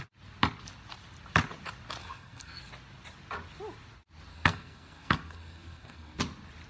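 A basketball thudding off the hoop's backboard and rim and bouncing on the driveway: about six sharp, separate thuds, irregularly spaced a second or so apart.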